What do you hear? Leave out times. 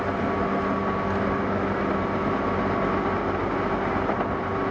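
Interior running noise of a JR 201-series electric train, heard inside a motor car: a steady low hum of the traction motors and wheels on rail with a few faint steady tones.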